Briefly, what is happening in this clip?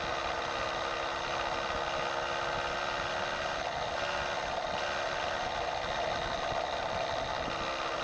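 Small motorized-bicycle engine running steadily at cruising speed.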